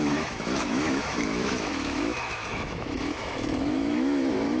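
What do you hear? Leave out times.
2022 GASGAS EC250 two-stroke dirt bike engine working at low speed over loose rock, its pitch rising and falling constantly as the throttle is fed in and eased off.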